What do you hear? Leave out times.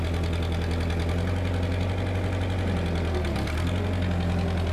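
Thomas skid steer's engine running steadily, its pitch dipping briefly a few times as the machine is worked and driven.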